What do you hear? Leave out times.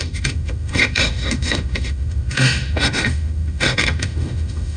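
Hand tools working on the plastic intake cover and its trim rail of a Cadillac CTS 3.2.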